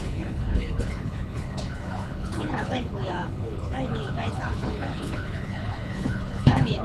neoscenes: train to Regent Station